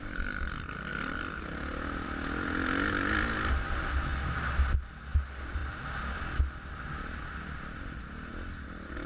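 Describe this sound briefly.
Motocross bike's engine, heard from the rider's helmet camera, revving up and falling off again and again through straights and corners.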